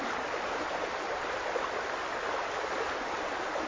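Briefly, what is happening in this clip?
Creek water flowing, a steady, even rush without breaks.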